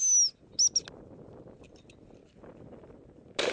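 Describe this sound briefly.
A gundog whistle blown.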